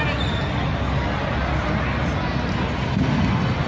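Busy indoor tournament hall ambience: a steady hubbub of crowd chatter and distant voices. A single dull thump comes about three seconds in.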